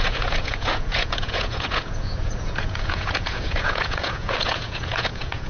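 Aluminium foil crinkling in quick, irregular crackles as foil-wrapped packets are picked up, shifted and set down on a griddle.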